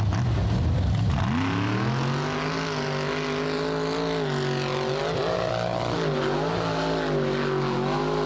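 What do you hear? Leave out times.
Lifted mud-bog trucks' engines revving hard through a mud pit, the pitch swinging up and down again and again as the throttle is worked, over a low rough rumble.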